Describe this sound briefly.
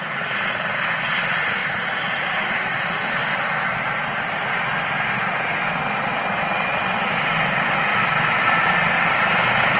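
Yellow ADAC rescue helicopter's turbine engines and rotor running on the ground before lift-off, a steady whine over rotor noise.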